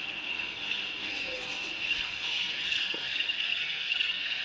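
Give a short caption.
Single-tube fabric reversing machine running, with a loud, steady, high-pitched whine and air rush from its 7.5 hp motor and blower.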